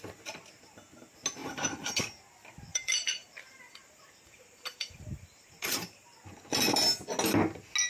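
Steel combination wrench clinking and scraping against a hydraulic safety relief valve cartridge as its nut is worked loose, in a series of separate metallic clinks with the loudest clanks near the end.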